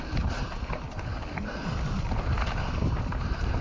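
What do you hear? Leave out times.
Mountain bike riding over a dirt trail: a steady rumble of tyres and rattling bike.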